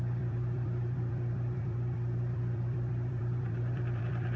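A coin spinning on a rubbery cutting mat, its faint whirr over a steady low electrical hum; near the end the whirr turns to a brighter rattle as the coin wobbles toward stopping.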